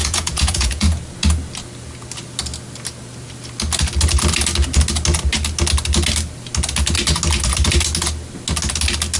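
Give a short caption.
Computer keyboard typing in quick runs of keystrokes.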